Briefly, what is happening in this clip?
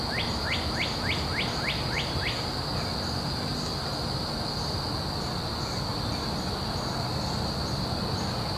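Steady high-pitched insect trill over a low background rumble.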